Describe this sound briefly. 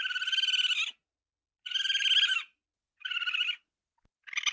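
Weasel calling.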